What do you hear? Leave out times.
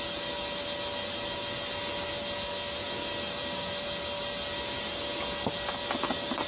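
Steady hiss with a faint hum from the camcorder's own noise.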